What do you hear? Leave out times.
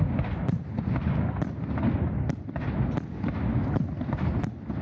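Aerial fireworks shells bursting overhead: a rapid, irregular string of bangs over a continuous low rumble.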